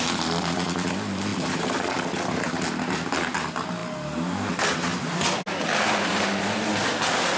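Rally car engines driven hard on a wet tarmac stage. One car goes by and another comes up, with the engine pitch stepping up and down through gear changes and a few sharp cracks a little before the midpoint of the second half.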